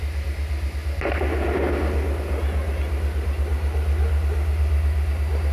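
Diesel locomotive engine running with a steady, rapidly pulsing low throb as the train approaches. A single sharp knock comes about half a second in.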